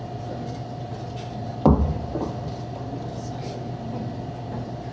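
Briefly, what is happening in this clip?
Steady electrical hum from the stage amplifiers under a faint murmur of voices in the room.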